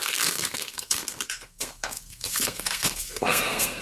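A foil Pokémon booster pack wrapper crinkling as it is torn open: a run of irregular sharp crackles, loudest in the first second.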